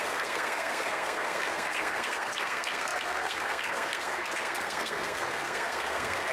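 A large audience applauding, steady and unbroken.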